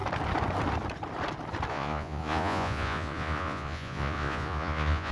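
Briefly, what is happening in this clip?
Polaris RZR side-by-side driving along a dirt trail: its engine runs steadily under way, with wind buffeting the microphone in the open cab.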